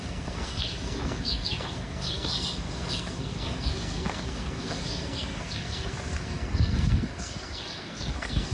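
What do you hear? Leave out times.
Small birds chirping in many short, high, irregular notes over a steady low outdoor rumble.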